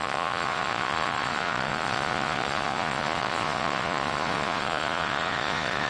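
Supersonic Odyssey steel roller coaster train running along its track: a steady roar of wheels on the steel rails, with a faint whine that slowly shifts in pitch.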